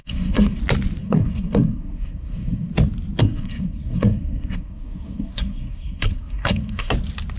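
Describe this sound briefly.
Small hatchet chopping into the wood of a fallen tree trunk.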